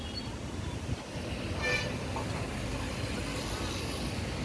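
Steady low rumble of passing road traffic, with a brief horn toot about one and a half seconds in.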